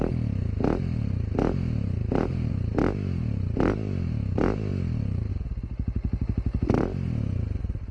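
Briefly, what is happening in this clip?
Husaberg FE 390 four-stroke single-cylinder engine idling through an FMF Q4 muffler with its spark arrestor removed, blipped over and over.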